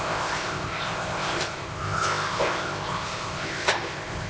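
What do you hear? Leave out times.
Electric RC stadium trucks with 13.5-turn brushless motors racing on an indoor dirt track: motor whine and tyres on the dirt, with a couple of sharp clacks from trucks landing or hitting the track.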